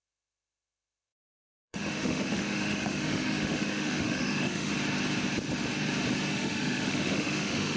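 Silence for about two seconds, then a boat's engine running at a steady drone, cutting in abruptly, with wind noise and rushing water over it.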